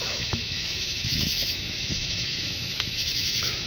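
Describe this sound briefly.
Night insect chorus.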